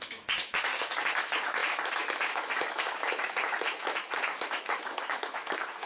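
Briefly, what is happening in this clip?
A short hush.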